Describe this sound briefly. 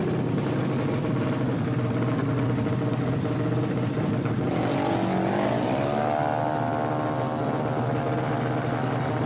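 A 200cc Honda drag-bike engine running loud and continuously, revving up and down.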